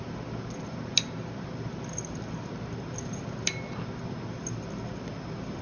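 Glass dropper tip clinking lightly against a glass Corelle dish, two sharp clicks about two and a half seconds apart with a brief high ring, over quiet room tone.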